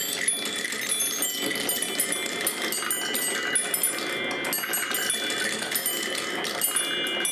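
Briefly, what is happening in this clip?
Glass marbles rolling and dropping through a Quadrilla wooden marble run: a steady, dense patter of quick clicks and clinks as they knock against the wooden rails, the plastic spiral tower and each other, with short high ringing notes from glass striking glass.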